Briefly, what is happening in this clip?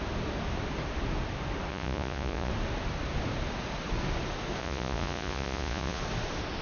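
Steady rush of water from the Aberdeen Falls waterfall, an even noise that holds without a break.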